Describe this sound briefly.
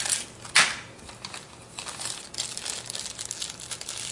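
Plastic packaging crinkling and rustling as it is handled.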